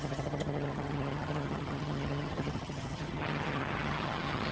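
Robinson R44 helicopter running overhead with wind buffeting the microphone, a steady low hum. About three seconds in it gives way to a louder, even rush of freefall wind as the skydiver drops away from the skid.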